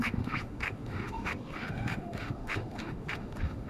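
Irregular sharp metal clicks and scrapes, about three a second, from work on a Yamaha motorcycle's front brake master cylinder, its reservoir drained of fluid. A faint wavering whistle runs through the middle.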